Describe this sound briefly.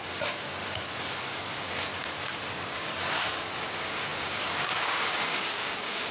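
Chopping knife hacking through a bamboo culm.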